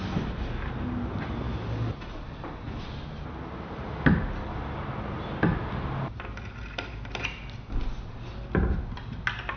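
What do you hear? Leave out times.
DeWalt cordless drill driving screws to fix a tabletop to its base.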